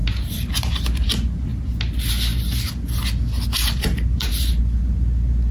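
Cards of a deck being handled and flipped through: faint rustles and soft slides of card against card, with a scattering of light clicks.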